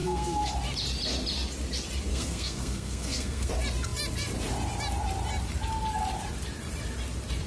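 Zebra finches chirping and calling in short, scattered notes while they feed at a seed bowl, over a steady low hum. A longer, steady-pitched tone sounds near the start and again about four and a half seconds in.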